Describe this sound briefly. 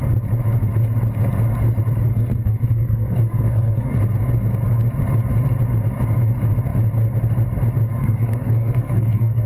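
Steady, loud low hum and rough rumble from a handlebar-mounted GoPro Hero 2 on a bicycle riding over wet pavement: road vibration and wind noise carried through the bars into the camera.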